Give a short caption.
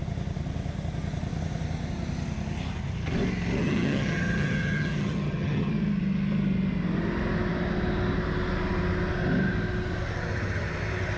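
Quad bike (ATV) engine being ridden off-road.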